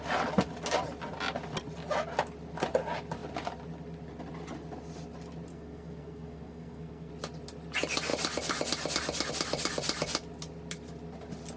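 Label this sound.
balloon pump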